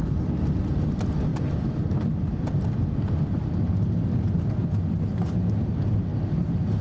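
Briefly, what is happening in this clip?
Cabin noise inside an Airbus A380 on its takeoff run and initial climb: a loud, steady low rumble from its four engines at takeoff power and the airframe, with a few light clicks from the cabin.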